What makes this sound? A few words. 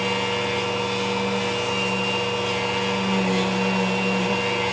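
sanding block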